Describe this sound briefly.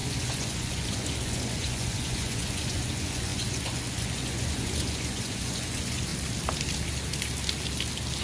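Heavy rain mixed with small hail falling on pavement and lawn, a steady hiss.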